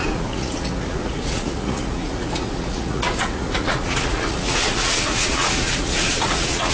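Small mealtime sounds: scattered soft clicks at first, then from about three seconds in a quick run of clicks and rustles from a metal spoon working in a plastic bowl of oatmeal and a paper towel being crumpled in the hands.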